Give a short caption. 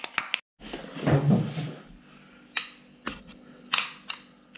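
Metal parts of a diesel car's starter motor being handled: irregular clicks, knocks and short scrapes as the drive-end housing and its planetary reduction gears are turned and fitted together by hand, with a faint steady hum underneath.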